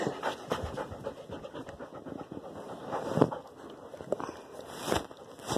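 A dog panting close to the phone, with rustling and irregular knocks from the phone being moved around; the loudest knock comes about halfway through.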